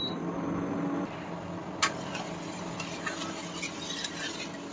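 Metal slotted spoon stirring sugar and water in a steel kadai, scraping and clicking against the pan, to dissolve the sugar for syrup. A steady hiss lies underneath, with the clicks coming thicker from about two seconds in.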